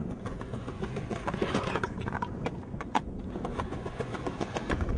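Skateboard wheels rolling over wet tiled concrete: a steady low rumble broken by frequent sharp clicks as the wheels cross the tile joints.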